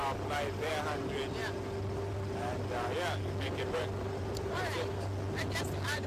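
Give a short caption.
Motorboat engine running under way, a loud steady low drone with a steady hum above it that holds unchanged throughout, with people talking over it.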